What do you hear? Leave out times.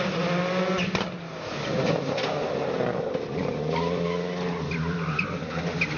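Skoda Fabia WRC rally car's turbocharged four-cylinder engine at full throttle, its pitch climbing and dropping again and again as it changes gear. There are tyre squeals and a few sharp cracks.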